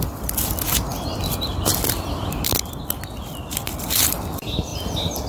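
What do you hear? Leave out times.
Dry, papery onion skin being peeled and torn off by hand, giving a run of irregular crackles and sharp snaps.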